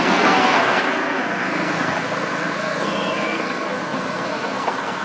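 Traffic noise from a passing motor vehicle: a steady rush that swells in the first second, then eases to a constant level. A faint short falling whistle sounds about three seconds in.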